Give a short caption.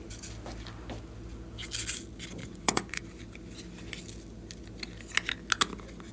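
Glossy slime being stretched and pulled apart.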